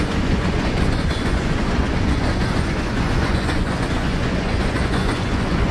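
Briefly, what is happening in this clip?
A train of empty open-top coal hopper cars rolling past, making a loud, steady rolling noise.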